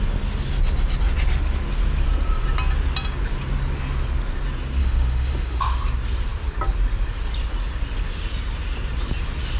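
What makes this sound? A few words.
knife blank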